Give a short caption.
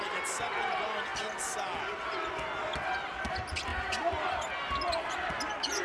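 Basketball game in an arena: a steady crowd murmur with a basketball bouncing on the hardwood court.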